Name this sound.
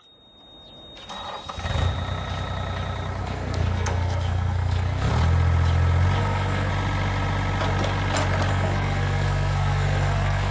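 excavator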